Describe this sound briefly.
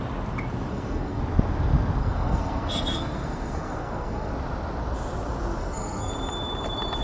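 Road traffic: motor vehicles passing over a steady rushing noise.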